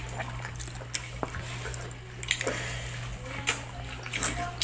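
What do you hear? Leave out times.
Close-miked eating sounds: wet lip smacks, chewing and finger-sucking as meat is picked off bones by hand, in short irregular clicks over a steady low hum.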